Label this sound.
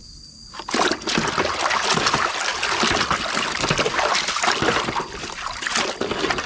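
water splashing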